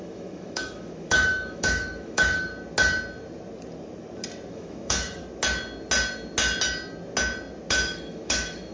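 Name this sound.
hammer on anvil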